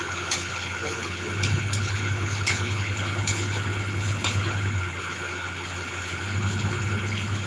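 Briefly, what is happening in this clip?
A metal spatula scraping and clinking against an aluminium kadai as potatoes and okra are stirred and fried.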